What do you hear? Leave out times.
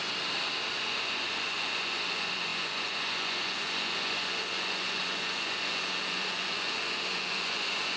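Electric lift motor of a direct-cooling block ice machine running steadily, a constant machine hum with a high whine over it, as it drives the ice-mould platform.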